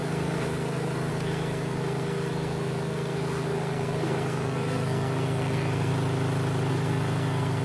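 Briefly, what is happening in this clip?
Steady electrical hum of a high-voltage transformer driving a Lichtenberg fractal burn through wet wood, broken by a few sharp snaps of arcing at the electrodes.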